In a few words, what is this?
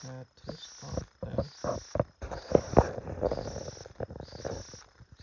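impacts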